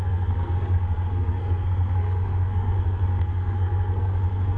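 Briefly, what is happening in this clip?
Cessna F150L's four-cylinder Continental O-200 engine and propeller running steadily in flight, a loud low drone.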